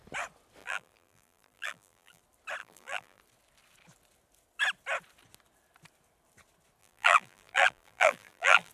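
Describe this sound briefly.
A 22-week-old beagle hound baying while trailing a rabbit's scent track through snow.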